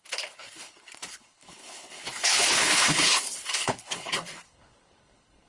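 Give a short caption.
Gravel poured from a plastic bucket onto an ondol floor bed of small stones.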